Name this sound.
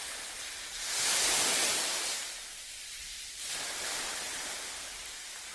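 ocean waves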